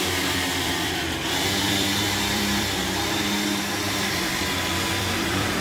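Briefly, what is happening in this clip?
Electric rotary buffer, an angle grinder fitted with a foam polishing pad, running steadily with a hissing whine as it buffs a scooter's plastic body panel.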